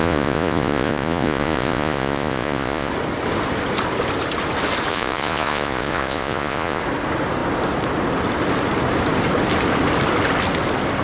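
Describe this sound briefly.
Small waves washing up on a sandy beach.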